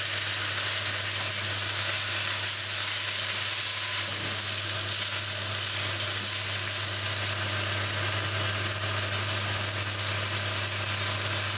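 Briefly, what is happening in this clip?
A steady low machine hum under a constant hiss.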